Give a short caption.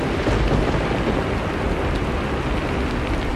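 Steady rain.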